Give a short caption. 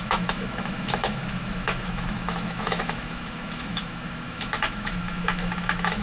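Irregular light clicks and taps of a screwdriver, small screws and fingers on a monitor mainboard and its metal mounting frame, over a low steady hum.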